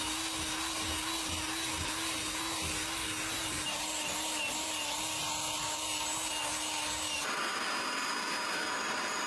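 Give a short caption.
Cordless drill spinning a scrub brush pad over foamed car-seat upholstery: a steady motor whine with the scrubbing of the brush on the fabric.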